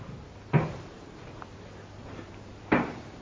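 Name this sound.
thud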